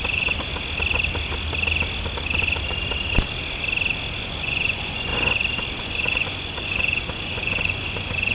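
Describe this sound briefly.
Night insects calling.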